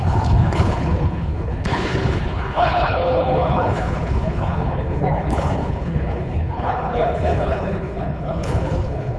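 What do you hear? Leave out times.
Doubles badminton rally: sharp racket strikes on the shuttlecock at irregular intervals, with sneakers squeaking on the court floor, echoing in a large hall.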